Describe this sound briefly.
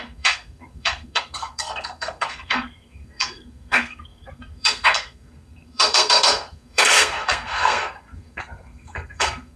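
Cooking utensil clinking and scraping against a skillet as rice and vegetables are stirred, in irregular sharp clicks.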